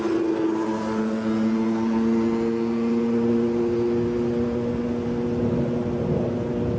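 A steady drone of several held low tones over a constant hiss, part of a layered ambient soundscape mix.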